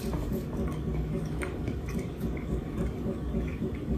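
A person chewing a mouthful of pan-fried trout, with scattered soft wet clicks and smacks.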